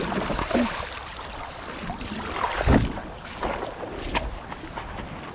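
Shallow river water splashing irregularly as someone wades through it, over the steady rush of the flowing stream; the loudest splash comes about three seconds in.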